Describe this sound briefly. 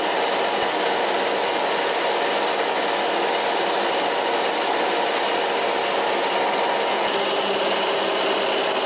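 Eumig super 8 film projectors running, a steady mechanical whirr and clatter from the film transport and fan.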